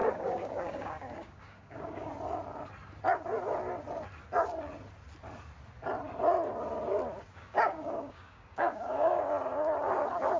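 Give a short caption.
Two Belgian Malinois growling and barking in repeated bursts, with yips, as they leap and tug on a hanging rope toy.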